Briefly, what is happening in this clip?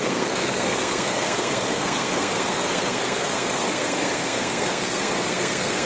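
Spring water gushing out of a rock opening and rushing over rocks as whitewater: a loud, steady rushing.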